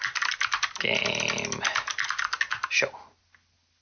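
Rapid typing on a computer keyboard: a fast run of keystrokes that stops about three seconds in.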